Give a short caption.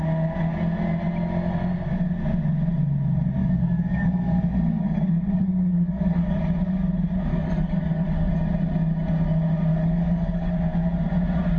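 LS3 V8 engine of a 1987 Camaro Z28 race car at racing speed, heard from inside the caged cockpit. Its note rises and falls with the throttle through the corners.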